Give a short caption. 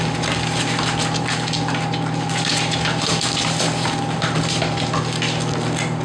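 Young xoloitzcuintle (Mexican hairless dog) puppies scrabbling at play.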